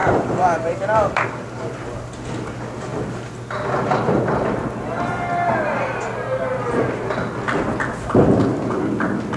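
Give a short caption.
Bowling alley ambience: a murmur of spectators' voices with a few sharp knocks of candlepin balls and pins.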